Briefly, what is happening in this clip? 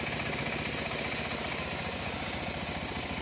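Homemade bandsaw sawmill running steadily, its blade sawing lengthwise through a teak log: a loud, even machine drone with a faint thin whine over it.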